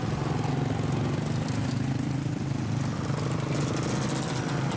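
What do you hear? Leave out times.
Small mini bike motorcycle engines revving and accelerating.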